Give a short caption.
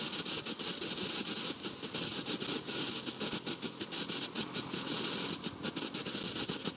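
Pyrotechnic strobe burning on the ground, giving a rapid, irregular crackle of small pops, one with each flash, over a steady hiss.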